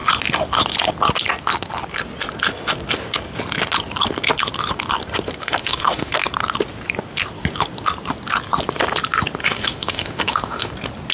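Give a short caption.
Close-miked crunching and chewing of crispy deep-fried cheese balls: many quick, irregular crunches in dense clusters, with short pauses between bites.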